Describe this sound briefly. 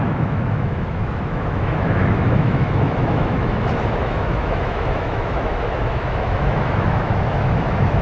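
Airbus A330-323 twin-engine jet airliner with Pratt & Whitney PW4000 engines.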